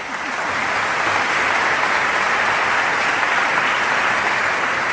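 Audience applauding, the clapping swelling over the first second and then holding steady.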